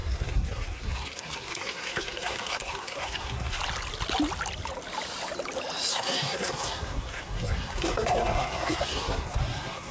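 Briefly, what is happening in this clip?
River water splashing and gurgling around a hand as a brown trout is grabbed and lifted at the surface, with stretches of low rumble.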